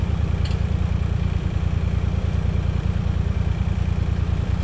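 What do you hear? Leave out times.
Compact tractor engine running steadily.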